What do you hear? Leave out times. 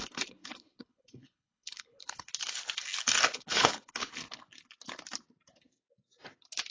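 Foil trading-card pack wrappers torn open and crinkled by hand.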